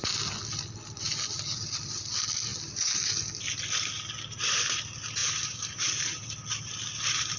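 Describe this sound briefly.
Dry leaf litter and brush rustling and crackling in irregular bursts as someone moves through it and works at the ground by hand.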